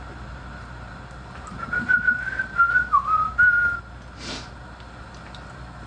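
A person whistling a short wavering tune of a few notes, over a faint steady high tone. A brief sizzle follows as a piece of plantain goes into the hot oil in the frying pan.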